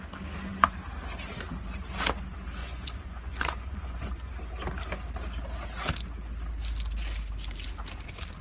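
Paper and plastic pages of a handmade collaged journal being handled and turned: scattered soft rustles, crinkles and clicks over a faint low hum.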